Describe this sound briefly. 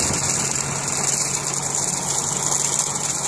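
Tractor diesel engine running steadily while it pulls a trail-type rotary cutter mowing dry grass.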